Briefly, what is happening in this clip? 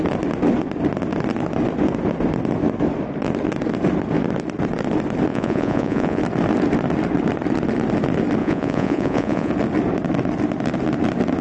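Daytime fireworks.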